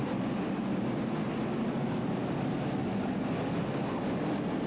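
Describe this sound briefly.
Stock car engines running on a short oval track: a steady, loud drone of several cars together, with engine notes rising and falling as cars pass.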